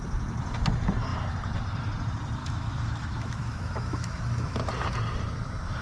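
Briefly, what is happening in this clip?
Wind rumbling on the microphone, with scattered sharp knocks and clatter as a landing net holding a redfish is swung aboard a plastic kayak and set down in the angler's lap.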